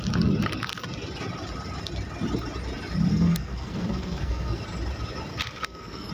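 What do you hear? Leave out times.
Low rumble of a car creeping forward in queued traffic, heard from inside the cabin.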